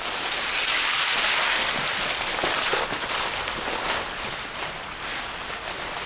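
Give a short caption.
Footsteps and rustling of hikers walking a rough mountain trail.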